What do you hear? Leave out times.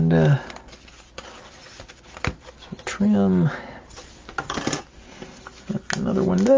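Irregular light clicks, taps and clatters of small hard parts and tools being handled and set down on a worktable while a wooden model kit is assembled, with a man muttering briefly several times between them.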